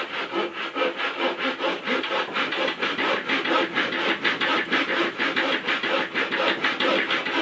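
Hand saw cutting a thin slice off the end of a dead wood branch, in quick, regular back-and-forth strokes.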